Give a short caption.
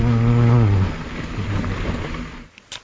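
Bicycle jolting over a washboard dirt road.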